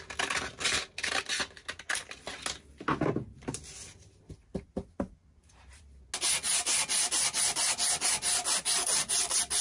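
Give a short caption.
Scissors cutting strips from a roll of P60 sanding cloth, in irregular snips and rasping cuts.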